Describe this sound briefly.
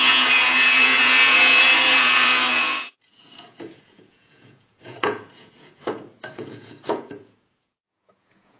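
Table saw ripping Australian oak strips: a steady motor whine with cutting noise.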